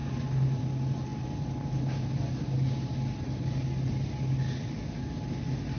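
Steady low hum of refrigerated meat display cases, with a faint higher tone above it.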